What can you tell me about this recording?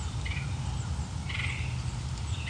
Soundscapes > Nature
Icicle Drips and Morning Birds
A recording of icicles dripping onto leaves, with a background of morning birds. Captured in a city park in Nashville TN. Equipment- Pair omni Clippy EM272 mics. Zoom F3 field recorder.
field-recording, ambient, background-sound